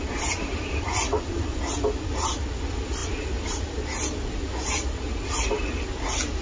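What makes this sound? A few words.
cotton swab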